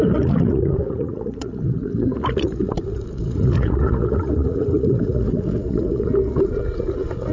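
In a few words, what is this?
water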